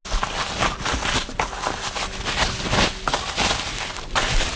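Bubble wrap rustling and crinkling as it is pulled off a box by hand, with irregular crackles and a few sharper clicks.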